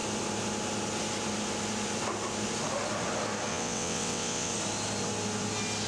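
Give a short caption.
1995 Morbidelli Author 504 pot-and-rail CNC router running: a steady machine hum made of several held tones over a constant hiss.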